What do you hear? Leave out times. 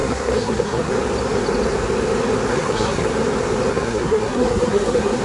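A swarm of honeybees buzzing steadily as they fly around and walk into a swarm box.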